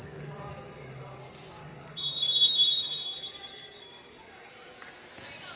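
Referee's whistle: one steady, shrill blast lasting about a second, near the middle, which in volleyball signals the server to serve.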